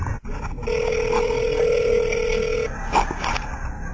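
Telephone ringback tone heard down the line: one steady ring about two seconds long, the signal that the called phone is ringing at the other end. A couple of sharp clicks follow about three seconds in.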